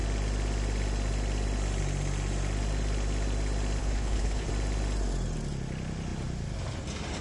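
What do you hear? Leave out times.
An LS subcompact tractor's engine runs steadily, driving the hydraulic pump while its pressure is read on a gauge at the loader quick-connect.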